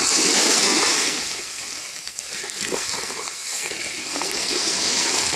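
Waves washing over a pebble beach: a hiss that swells in the first second, dies down, and swells again in the second half.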